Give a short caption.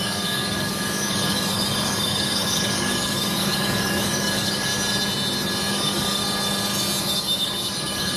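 Kolmag M300 nesting CNC router machining a wood panel: a steady, high-pitched spindle whine and cutting noise over a steady hum.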